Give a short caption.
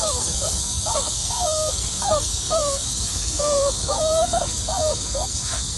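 Shih Tzu whining in a series of short, squeaky whines that bend up and down in pitch, excited at the sight of a deer.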